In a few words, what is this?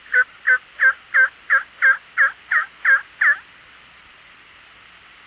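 turkey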